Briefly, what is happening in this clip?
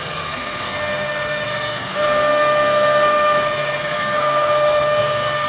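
Four-spindle CNC router running.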